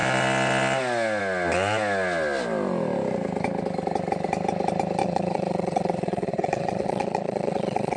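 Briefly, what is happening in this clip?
Stihl chainsaw engine running at high revs.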